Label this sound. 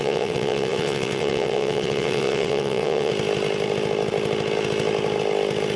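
chainsaw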